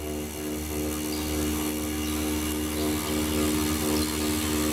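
CNC foam router running steadily, its spindle driving a long bit through a foam block: a steady machine whine with a strong steady tone over a low hum and hiss.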